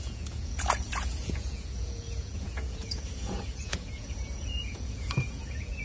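Outdoor ambience on open water: a low wind rumble on the microphone, with a few small handling knocks, a brief louder noise about half a second in, and faint high chirps.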